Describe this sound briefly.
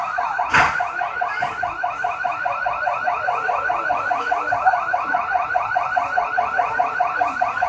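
Gold shop's security alarm ringing continuously in a rapid, even pulse.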